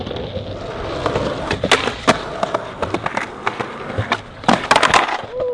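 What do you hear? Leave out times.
Skateboard wheels rolling on rough concrete, with many sharp clacks as the board is popped, strikes and slides along a concrete ledge, and lands.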